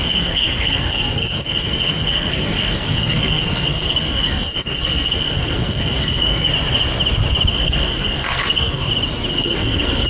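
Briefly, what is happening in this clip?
Steady chorus of insects, cricket-like, a fast pulsing trill at one high pitch.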